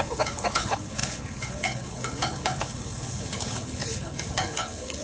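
A flat metal spatula clinking and scraping on a large griddle as it chops and turns scrambled egg, over the steady sizzle of eggs frying. The strikes come rapidly in the first second, then at a slower, uneven pace.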